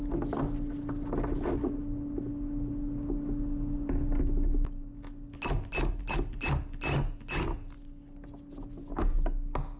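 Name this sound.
cordless drill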